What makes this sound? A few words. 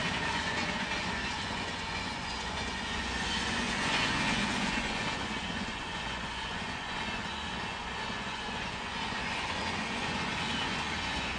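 diesel train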